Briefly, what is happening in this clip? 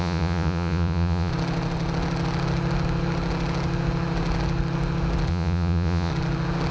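Quadcopter's electric motors and propellers buzzing steadily in flight, picked up by a camera mounted on the frame.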